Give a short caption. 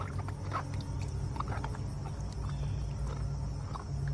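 A steady low mechanical hum, with faint scattered clicks and short sounds over it.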